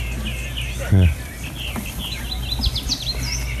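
Small birds chirping and twittering in short calls, with a few quick rising whistles near the end.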